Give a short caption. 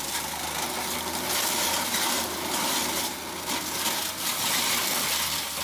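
Vandaele Forestmaster forestry mulcher, PTO-driven by a 50 hp compact tractor, shredding brush and saplings: continuous crunching and crackling of wood being pulverised, over the tractor engine's steady drone.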